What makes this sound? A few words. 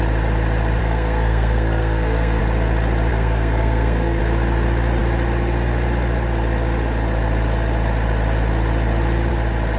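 engine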